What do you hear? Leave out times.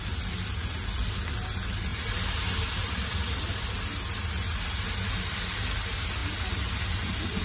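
Skewered chicken tikka pieces shallow-frying in oil in a frying pan.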